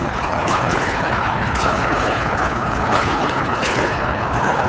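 Steady background hum of a large indoor pickleball hall, with a few faint, sharp knocks of plastic pickleballs against paddles and the court.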